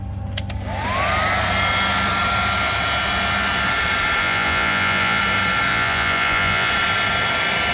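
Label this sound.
heat gun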